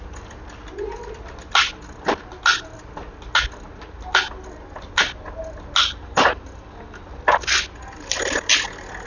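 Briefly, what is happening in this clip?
Bicycle drivetrain clicking as the rear wheel is turned by hand.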